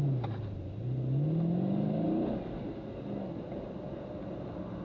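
Car engine heard from inside the cabin, revving hard as the car launches from a standstill. Its pitch climbs steadily for about two seconds, drops sharply about two and a half seconds in, then runs steadier and quieter.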